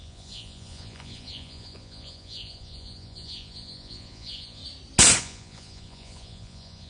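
A single rifle shot from an 1866-pattern lever-action rifle about two-thirds of the way through, fading quickly with no ringing from a steel plate after it. Faint bird chirps can be heard in the quiet before it.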